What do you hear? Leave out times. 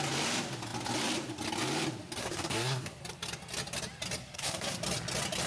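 Big lifted Chevy mud truck's engine running loudly at idle, a steady deep rumble.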